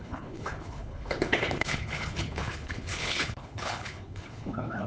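Bricklaying by hand: a metal trowel scraping and spreading wet mortar, with short irregular knocks as bricks are set down and tapped into place.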